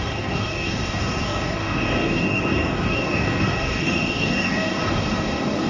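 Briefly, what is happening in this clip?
Steady jet aircraft noise: a loud, even rushing noise with several high steady whining tones.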